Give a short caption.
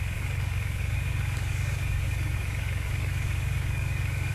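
Can-Am Spyder F3's Rotax three-cylinder engine idling steadily at a standstill, a constant low hum.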